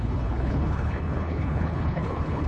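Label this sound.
vehicle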